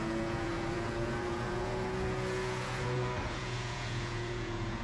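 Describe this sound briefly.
Turbocharged Volvo four-cylinder engine idling steadily, heard close up from the open engine bay.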